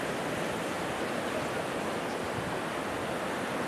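Steady, even rush of sea surf and wind on an open beach.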